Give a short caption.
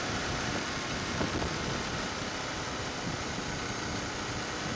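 Motorcycle running at a steady cruise, its engine under a constant rush of wind and road noise.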